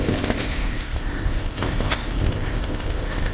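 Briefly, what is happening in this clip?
Riding noise from a YT Izzo trail mountain bike on a dirt trail: wind buffeting the microphone and the tyres and frame rattling over the ground.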